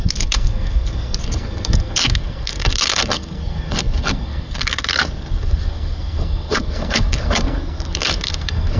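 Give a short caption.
Rotten timber in a wooden boat being dug out with a hand tool: irregular sharp clicks, cracks and knocks, with a couple of longer scrapes as the soft wood breaks away.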